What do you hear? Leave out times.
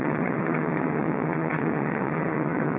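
Steady cabin noise inside an Airbus A320 on the ground, its jet engines running at idle as an even, unbroken rush.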